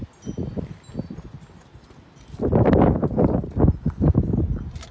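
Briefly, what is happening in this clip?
Metallic clinks, knocks and scrapes of hand work on a golf cart wheel as the new aluminum wheel goes onto the hub and its lug nuts are fitted, coming in separate bursts of clatter.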